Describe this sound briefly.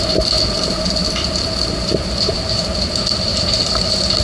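Underwater ambience heard through a waterproof camera housing: a steady faint hum with scattered, irregular sharp clicks and crackles.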